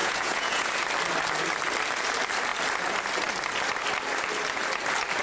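Audience applauding: many hands clapping.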